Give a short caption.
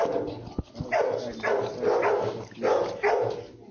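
Dogs barking over and over, the barks following one another almost without a break.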